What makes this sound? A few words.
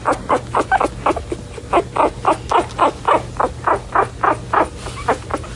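puppy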